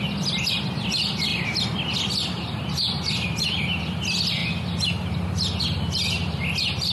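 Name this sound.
birds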